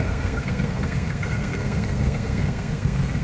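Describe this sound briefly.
Model railway locomotive running slowly along the track.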